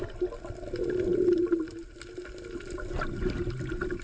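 Underwater sound picked up by a camera below the surface: a low water rumble with a steady droning hum that swells about half a second in, and a few scattered clicks.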